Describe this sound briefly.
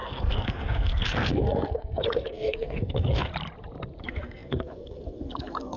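Shallow sea water lapping and sloshing around a camera at the waterline, with irregular splashes and gurgles and low, muffled rumbles of water against the housing.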